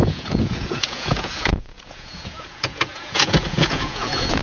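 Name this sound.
vehicle engine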